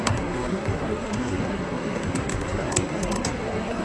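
Computer keyboard typing: faint, irregular keystrokes over a steady low hiss.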